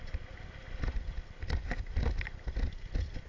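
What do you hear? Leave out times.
Orbea mountain bike rolling down a rough dirt singletrack, heard from a camera riding on it: an uneven low rumble that swells and fades with speed and bumps, with frequent clicks and rattles from the bike jolting over the ground.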